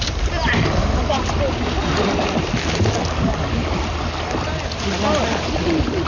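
Indistinct background talk over a steady noise of wind and water.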